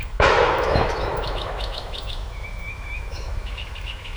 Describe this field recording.
Leisure park and nature reserve, Great reed warbler and shots from the nearby shooting range, distant churchbells, (Sony PCM D50, DPA4060)